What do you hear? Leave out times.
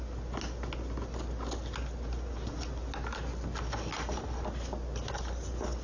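Hard plastic model-kit parts clicking and tapping as they are handled and pressed together, irregular sharp clicks over a steady low hum.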